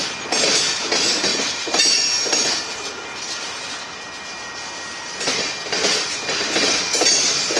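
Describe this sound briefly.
Covered hopper cars of a freight train rolling past close by. Their wheels clack over the rail joints in clusters of rapid clicks, with quieter stretches of steady rolling rumble in between.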